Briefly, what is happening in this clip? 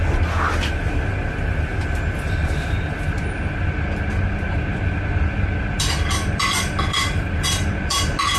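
Food scraps being scraped off a ceramic plate.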